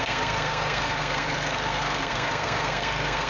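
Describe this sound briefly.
Nissan car engine idling steadily, heard up close in the open engine bay.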